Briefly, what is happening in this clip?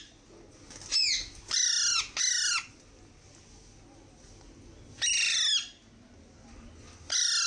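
Alexandrine parakeet chicks giving harsh food-begging squawks while being hand-fed from a syringe: about seven loud calls, each falling in pitch, several coming in quick pairs.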